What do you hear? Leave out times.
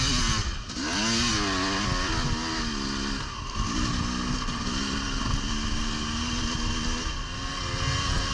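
Dirt bike engine running hard, its pitch rising and falling again and again as the throttle is worked.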